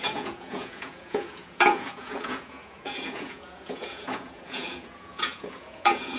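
A spoon stirring fried meat pieces and garlic paste around a steel pot, scraping and knocking against the pot in irregular strokes, with the sharpest knocks about one and a half seconds in and about five and a half seconds in. Hot oil sizzles faintly under the stirring.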